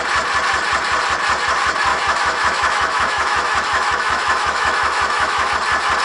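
Electric starter cranking the Grasshopper 721D mower's Kubota three-cylinder diesel at a steady pace, a regular beat of compression pulses under the starter's whine, without the engine catching. The owner fears the battery is too weak and that it will need a jump.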